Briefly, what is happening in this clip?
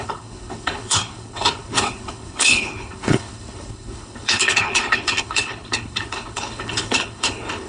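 Hand-tool work on metal fittings: runs of rapid small clicks, like a ratchet or threads turning, and occasional sharp metallic knocks.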